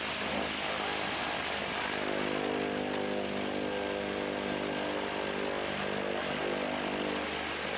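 Cessna 208 Caravan's single turboprop engine running on the ground, a steady loud drone with a high turbine whine, while the propeller turns.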